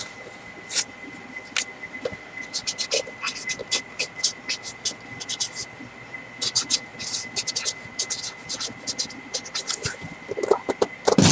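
Felt-tip marker writing a name on paper: a long run of short, faint, scratchy strokes. Near the end there is one louder handling sound.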